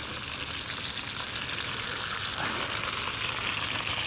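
Minute steaks sizzling in hot oil in a frying pan on a gas camping stove, a steady frying hiss that gets a little louder near the end.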